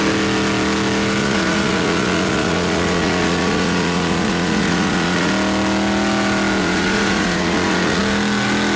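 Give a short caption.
Mud-bog truck engine held at high, steady revs while the big tires spin in deep mud.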